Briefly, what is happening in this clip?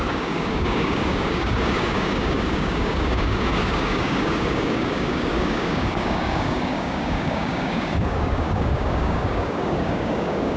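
Steady rush of water from a waterfall and river swollen by heavy rain, with wind buffeting the microphone.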